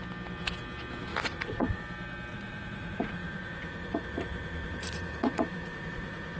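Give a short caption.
Small billiard balls clacking against each other and the plastic triangle rack as they are packed and adjusted by hand: a dozen or so sharp, separate clicks at irregular moments over a steady low hum.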